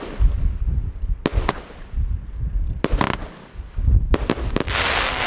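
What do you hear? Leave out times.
Consumer fireworks going off in strong wind: about seven sharp bangs.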